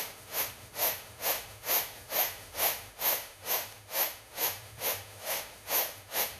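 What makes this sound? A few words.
winnowing tray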